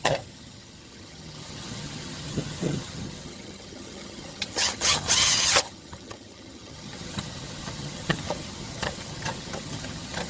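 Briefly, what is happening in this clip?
Hitachi NV83A2 coil framing nailer being reassembled: metal parts knocking and clicking, with a cordless drill/driver running in short bursts to drive in the housing bolts.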